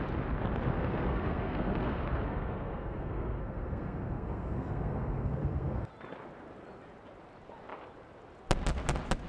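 Dynamite blasts on a rocky hillside. A loud, low rumble runs for about six seconds, drops to a quieter lull, then comes a quick volley of about six sharp bangs near the end.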